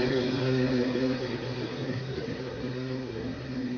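A faint, steady low note with its overtones, held and slowly fading away.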